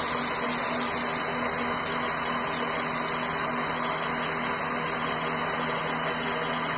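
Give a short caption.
CNC knee mill roughing aluminum plate with a quarter-inch solid carbide end mill at about 2000 rpm: a steady hiss from the spray-mist coolant over the even hum of the spindle and the cut. It stays unchanged throughout.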